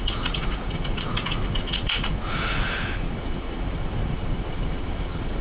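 Computer keyboard being typed on: a quick run of key clicks as a new name is entered, then a single sharper click a little under two seconds in.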